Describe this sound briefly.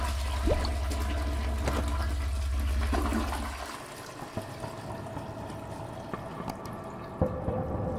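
Toilet flushing: a click.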